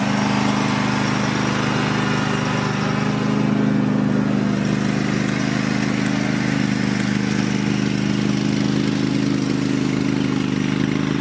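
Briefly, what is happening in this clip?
Cub Cadet GT2544 lawn tractor's engine running steadily at an even speed while the tractor drives back and forth across grass.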